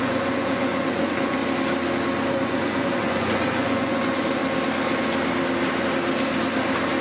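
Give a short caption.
Hitachi 470 long-reach demolition excavator running steadily, a loud constant drone of one unchanging pitch.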